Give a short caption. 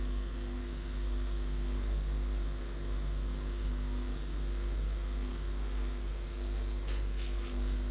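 Steady electrical mains hum with a few faint computer mouse clicks.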